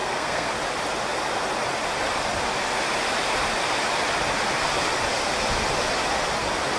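Steady rain falling on a wet paved street and grass, an even hiss that holds at one level.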